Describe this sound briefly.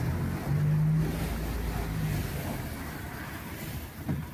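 A car engine running steadily with road and wind noise, as heard while driving.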